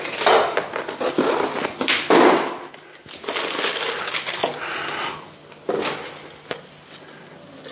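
Plastic packaging crinkling and rustling as parts are pulled out of a box, with several sharp knocks of hard pieces set down on a wooden table, the loudest about two and a half seconds in. It then goes quieter as the clear acrylic skimmer body is handled.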